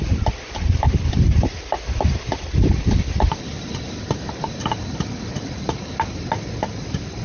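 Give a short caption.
Wooden pestle pounding and grinding in a clay mortar: a run of short knocks.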